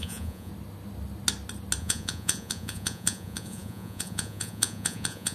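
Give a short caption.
Metal palette knife working thick acrylic paint on a smooth surface.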